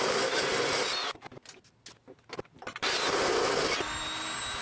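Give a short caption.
Metal-cutting chop saw running and cutting through half-inch mild steel plate.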